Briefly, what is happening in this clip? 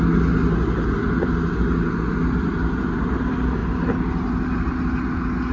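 John Deere 9860 STS combine harvester running steadily at working speed: a constant mechanical drone with a low, even hum and no change in pace.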